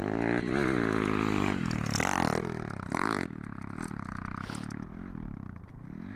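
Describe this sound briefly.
Pit bike engine revving up and down over and over as it is ridden round a dirt track.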